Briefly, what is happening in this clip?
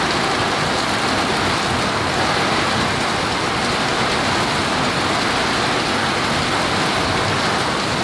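Heavy storm rain pouring down steadily, drumming on paving and foliage.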